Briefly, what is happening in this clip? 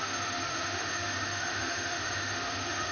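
Steady, even hum and hiss of a running machine with a faint high whine on top; it does not change at all.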